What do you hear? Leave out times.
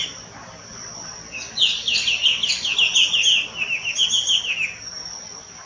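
Square-tailed bulbul calling.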